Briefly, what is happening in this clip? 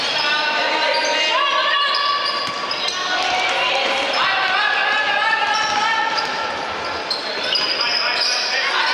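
Basketball game sounds in a sports hall: a ball bouncing on the court, short high sneaker squeaks, and players and spectators shouting and calling throughout.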